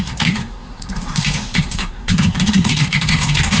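Typing on a computer keyboard: a run of quick key clicks, sparser at first, with a short pause a little after halfway, then a dense fast burst of keystrokes.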